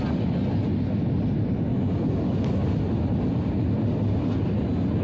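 Passenger train running at speed, a steady low rumble heard from on board, with a few faint clicks.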